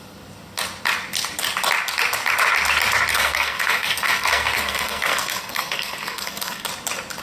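A brief hush, then audience applause breaks out suddenly about half a second in. The dense clapping thins out near the end.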